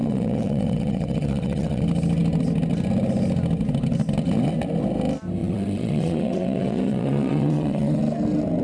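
Aston Martin DBR1's straight-six racing engine running loud as the car pulls away. Its sound drops out briefly past halfway, then climbs in pitch as it accelerates.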